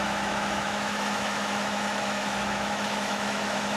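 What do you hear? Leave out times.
Engine of a boat hoist running steadily while it takes a boat out of the water on lifting straps.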